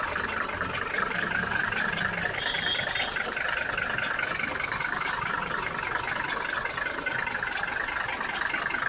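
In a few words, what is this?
diesel engine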